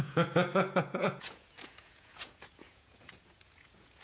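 A man laughing, a quick run of 'ha' pulses lasting about a second and a half, then faint scattered clicks and rustles.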